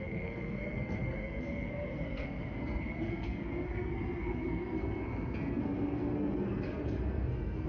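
Kinki Sharyo–Kawasaki electric multiple unit pulling away from a station, its traction motors whining and rising in pitch as it accelerates over a constant rumble of wheels on rail. A steady high tone fades out about halfway through.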